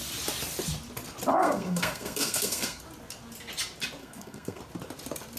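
Toy poodle barking once, loudly, about one and a half seconds in, with dog claws clicking and skittering on a hard floor as the dogs play.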